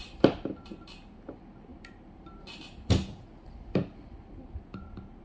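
Knocks of dishes on a wooden tabletop as red ceramic bowls and a glass beer mug are handled. Three sharp knocks: the loudest about half a second in, the others about three and four seconds in.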